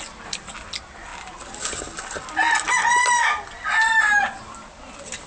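A rooster crowing once: a long, high call in parts, about two and a half seconds in.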